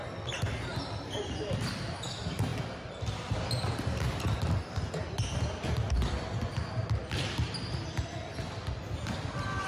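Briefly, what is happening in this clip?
Volleyballs being hit and bouncing on a hardwood court: irregular sharp slaps and thuds echoing in a large sports hall, with players' voices in the background.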